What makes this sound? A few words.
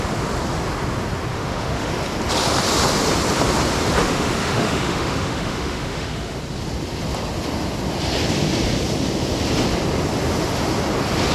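ocean surf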